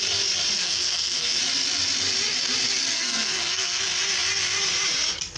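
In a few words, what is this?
toy train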